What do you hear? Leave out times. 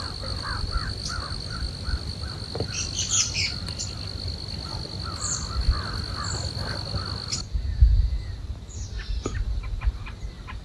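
Birds chirping and calling over a steady high-pitched whine.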